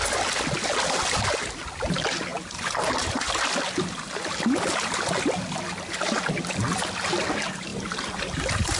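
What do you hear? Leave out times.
Lake water splashing at the edge of a rock shore as a hooked northern pike thrashes and is landed by hand, with irregular sharp splashes over small waves lapping.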